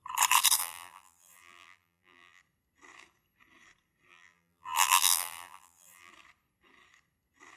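Pepper mill grinding black pepper. There are two loud crunching turns, one about half a second in and one about four and a half seconds in. Each is followed by a run of fainter, evenly spaced crunches.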